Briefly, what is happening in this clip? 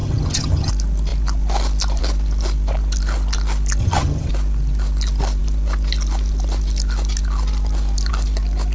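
Close-up eating sounds of a person eating rice and curry by hand: chewing and wet mouth sounds with scattered soft clicks, along with fingers mixing the rice on the plate. A steady low hum runs underneath.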